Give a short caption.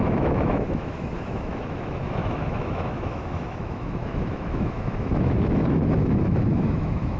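Strong wind buffeting the microphone in repeated gusts.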